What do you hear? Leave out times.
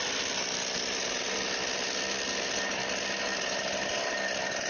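New DevonPro 22-inch 58cc two-stroke chainsaw running steadily on its first test run.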